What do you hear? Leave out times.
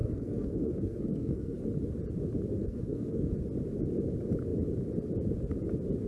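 Steady wind noise on the microphone of a riding mountain biker's camera, over the rumble of the bike's tyres on a grassy dirt path, with a few faint clicks.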